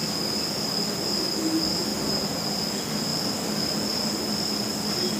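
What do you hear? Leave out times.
Steady high-pitched insect chirring in the background, with a faint low steady hum under it.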